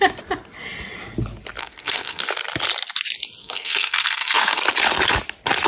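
Foil wrapper of a Pokémon Brilliant Stars booster pack crinkling and tearing as it is ripped open by hand. A few soft clicks of cards being handled come first, then from about two seconds in a dense crackle that grows louder toward the end.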